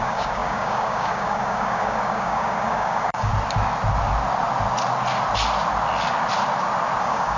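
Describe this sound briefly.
Footsteps crunching in dry leaf litter in a few short runs.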